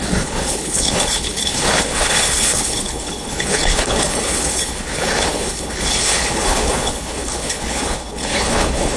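Spatula folding a mix of seeds and chocolate chips into meringue in a glass bowl: uneven scraping and rustling, with one sharp click against the glass about three and a half seconds in.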